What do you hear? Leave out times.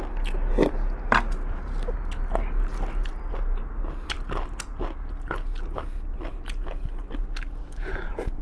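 Close-miked eating sounds: a man chewing and biting boiled pork ribs, with many short wet mouth clicks throughout.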